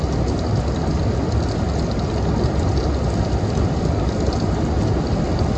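Steady rain falling in a thunderstorm: an even wash of noise with scattered small drop ticks, and no thunder clap.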